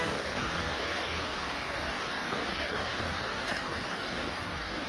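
Fukuroda Falls, a waterfall cascading over tiers of rock, making a steady rushing noise.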